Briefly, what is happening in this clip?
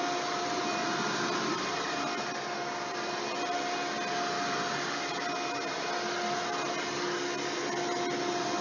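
Hoover Preferred upright vacuum, fitted with a new-old-stock replacement motor and a single-row brush roll, running steadily over carpet: airflow rush with a steady motor tone.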